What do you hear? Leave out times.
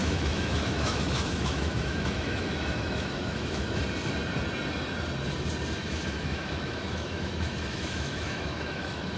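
Freight cars of a passing train rolling through a road crossing: boxcars and tank cars with a steady rumble, the wheels clicking over the rail joints.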